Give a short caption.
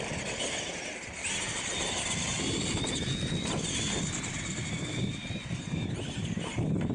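Radio-controlled monster truck's electric motors and gears whining, the high pitch rising and falling as the throttle is worked.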